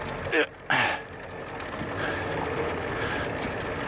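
Old Ford Econoline van's engine running as the van creeps forward against something blocking the wheels, a steady hum that grows slightly louder after the first second. Two short louder sounds come near the start.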